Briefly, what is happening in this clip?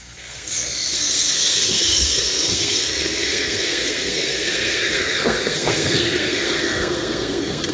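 Hot, freshly cast aluminum ingot hissing and sizzling as it is quenched in a block of ice, with steam hissing steadily.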